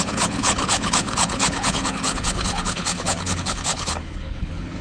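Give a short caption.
Carrots being grated on a handheld flat grater: a quick, even run of rasping strokes.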